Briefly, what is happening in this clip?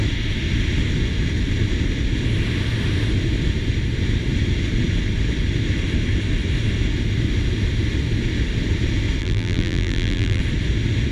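SYM GTS 250 single-cylinder scooter cruising at steady road speed: a constant rush of wind over the mounted camera's microphone mixed with the engine's drone, with no change in speed.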